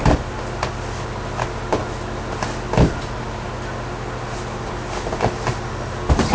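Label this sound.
balloon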